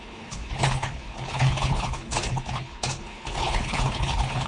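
Computer keyboard being typed on: faint, irregular runs of keystrokes as a line of code is entered.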